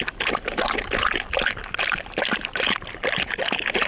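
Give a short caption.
A dog crunching dry kibble from its bowl.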